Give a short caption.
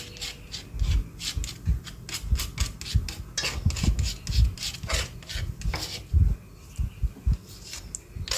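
Irregular scraping and tapping of a utensil against a stone mortar and a stainless steel bowl as ground spice paste is scraped out and dropped onto a mound of flour.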